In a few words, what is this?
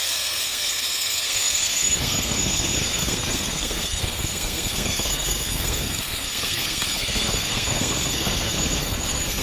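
angle grinder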